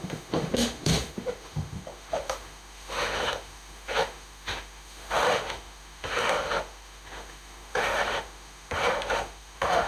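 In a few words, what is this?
stirring spatula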